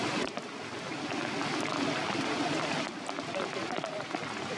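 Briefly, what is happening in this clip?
Steady rain falling on forest leaves, a constant hiss with many irregular sharp ticks of raindrops striking nearby.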